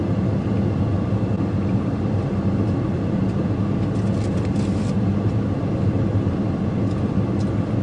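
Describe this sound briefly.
Steady hum of a parked vehicle's running engine and air-conditioning fan inside the cab, with a person eating a burrito over it. Brief crinkling rustles come a few times.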